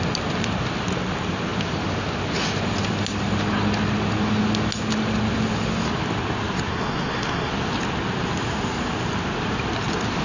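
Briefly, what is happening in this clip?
Small, freshly lit campfire of thin twigs and dry grass burning, with scattered sharp crackles and pops.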